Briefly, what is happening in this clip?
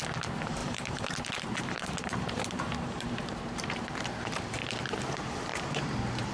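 Cars running along a road, heard as a low steady engine hum, with irregular crackling clicks and crunches close to the microphone.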